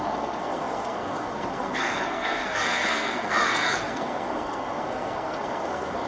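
Three harsh, raspy bird calls in quick succession about one and a half seconds in, over a steady background hiss.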